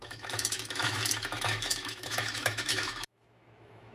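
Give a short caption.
Making an iced drink with glassware: clinks of glass and a stirrer in a glass carafe, ice cubes rattling in a drinking glass, and liquid poured over ice. It comes in a few separate bursts.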